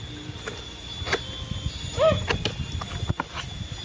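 Cardboard box of a ceiling-hanging fan being opened by hand: scraping and rustling with a few sharp clicks as the flaps are pulled. There is a low rumble underneath, and a short squeal that rises and falls about two seconds in.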